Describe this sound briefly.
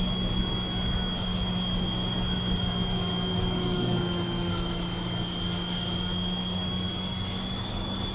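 Radio-controlled model airplane's motor and propeller droning steadily in flight.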